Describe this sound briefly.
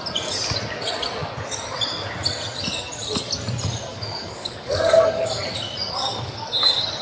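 Basketball dribbled and bouncing on a hardwood gym floor, with a few short high squeaks and indistinct shouts from players and onlookers, echoing in a large hall.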